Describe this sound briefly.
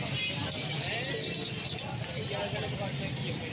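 Busy street ambience: steady traffic noise with car horns sounding now and then, and people talking in the background. Short clicks and scrapes from a metal spatula working egg on a steel griddle.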